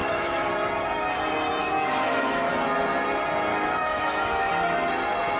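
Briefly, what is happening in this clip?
Change ringing on Liverpool Cathedral's ring of thirteen bells, with an 82 cwt tenor in A-flat, heard from outside below the tower. The bells strike one after another in a continuous, even stream of overlapping tones.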